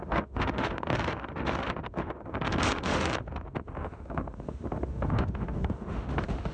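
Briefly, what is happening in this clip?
Strong wind buffeting the camera's microphone in gusts, a loud rumbling noise that rises and falls throughout.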